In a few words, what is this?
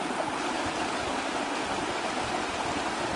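stream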